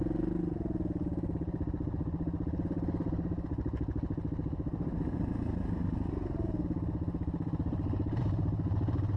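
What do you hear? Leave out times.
Single-cylinder engine of a Suzuki DR dual-sport motorcycle running at low trail speed, heard from on the bike. The revs rise and fall as the rider works the throttle over rough, muddy ground.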